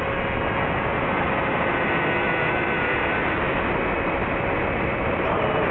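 DJI FPV drone's motors and propellers buzzing in flight over a steady rush of air, the pitch drifting up and down with throttle and rising briefly about five seconds in.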